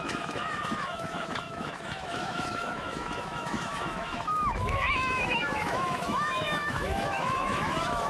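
Riders' voices calling and shouting over reindeer running through snow; the calls grow louder and livelier about halfway through.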